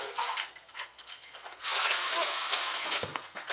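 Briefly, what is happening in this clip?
Nerf foam-dart blasters firing.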